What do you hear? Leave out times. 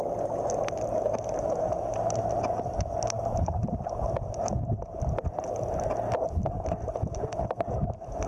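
Muffled underwater sound picked up by a submerged camera: a steady rushing hum of water with gurgling and irregular low thumps.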